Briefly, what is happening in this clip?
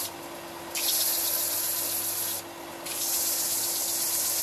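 Benchtop belt-and-disc sander running with a steady motor hum while a thin wooden strip is pressed onto the moving belt.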